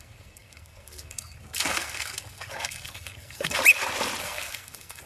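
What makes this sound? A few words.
water splashing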